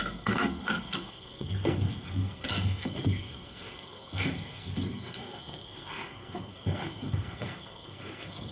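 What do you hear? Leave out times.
Bricklayer's steel trowel clinking and tapping on bricks and scraping through mortar.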